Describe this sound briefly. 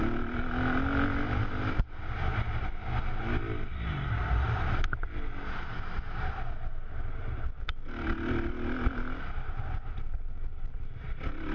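Honda CRF250R dirt bike's four-stroke single-cylinder engine being ridden hard, revving up and down repeatedly as the throttle is opened and closed, with a steady low wind rumble on the microphone and clatter from the bike over the rough ground.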